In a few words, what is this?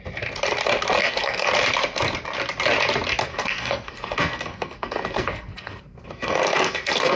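plastic packaging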